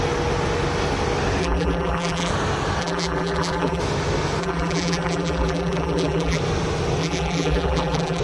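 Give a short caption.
Millat 385 tractor's diesel engine running loud and steady under heavy load, straining to pull a trolley overloaded with sugarcane.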